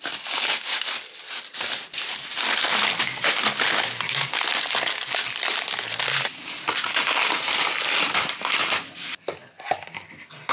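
Thin plastic bag crinkling and rustling loudly as hands handle it, with a packet of frozen berries inside; a few light knocks near the end.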